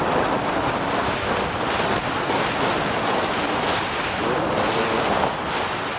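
Heavy wind buffeting on a helmet-mounted microphone, over a 2014 KTM 300 XC-W's single-cylinder two-stroke engine running hard as the dirt bike accelerates at speed.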